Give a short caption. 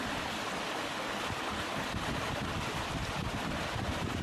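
Steady hiss of meltwater running down inside a hole in the glacier ice.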